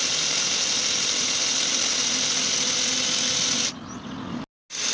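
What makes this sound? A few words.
toy motor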